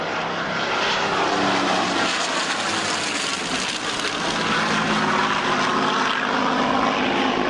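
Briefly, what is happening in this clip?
Three WWII propeller fighter planes flying past in formation, their piston engines droning with a pitch that shifts as they pass.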